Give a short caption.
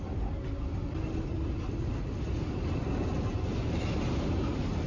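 Kawasaki R142A subway car running on the rails, heard from inside the car.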